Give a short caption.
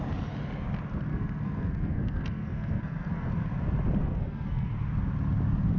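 Wind rushing over a handlebar-mounted microphone while riding a bicycle beside a busy road.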